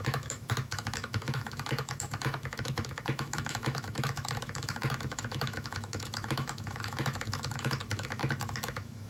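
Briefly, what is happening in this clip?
Typing on a Tofu65 65% mechanical keyboard with lubed Gateron Ink Black v2 linear switches in a brass plate and pudding keycaps: a steady, irregular run of keystroke clacks.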